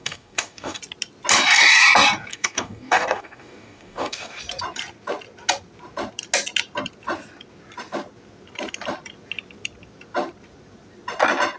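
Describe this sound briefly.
Irregular small clicks and taps of a Plarail Caitlin toy locomotive's plastic chassis and parts being handled and screwed together with a small screwdriver.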